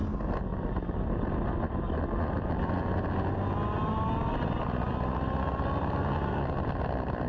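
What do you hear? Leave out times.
Legend car's Yamaha four-cylinder motorcycle engine at racing speed, heard from inside the cockpit. Its note rises and falls over and over as it accelerates down the straights and backs off into the turns.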